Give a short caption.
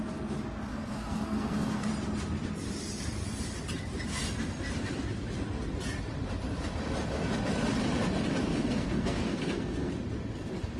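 Union Pacific freight train led by a GE C44ACM locomotive.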